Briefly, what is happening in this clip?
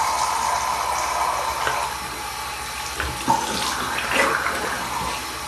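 Bathroom tap running steadily into a sink, with irregular splashing as water is brought up to rinse the face.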